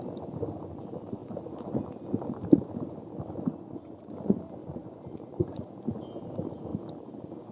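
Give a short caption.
A handheld ridged object rubbed and tapped right against the microphone: a steady, muffled crackling made of many small clicks, with a few sharper taps.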